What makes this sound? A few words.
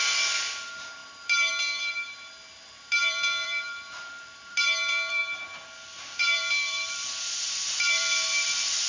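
steam locomotive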